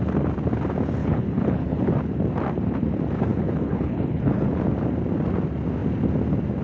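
Steady rush of wind buffeting the microphone while riding a motorcycle, with the bike's engine running evenly underneath at cruising speed.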